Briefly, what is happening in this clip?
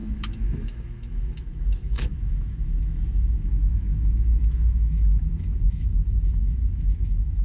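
Car engine and road rumble heard from inside the cabin as the car pulls away in slow traffic.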